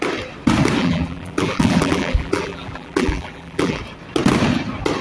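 Fireworks display: aerial shells bursting in an irregular string of loud bangs, nearly two a second, each trailing off with a short echo.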